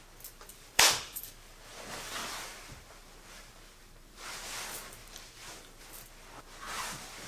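A single sharp knock about half a second in, then soft rustling that swells and fades every two seconds or so.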